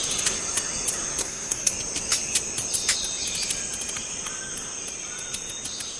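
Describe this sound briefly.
Steady high-pitched insect chorus, like crickets.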